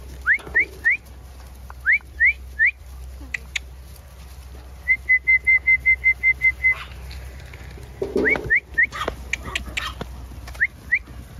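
A shepherd's mouth whistle calling the sheep along: sharp rising whistles in quick groups of three, then a rapid run of about ten short pips, then more rising whistles near the end.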